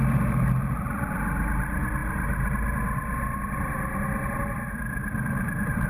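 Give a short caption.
Motorcycle engine running under way, heard from a bike-mounted camera with wind rush on the microphone.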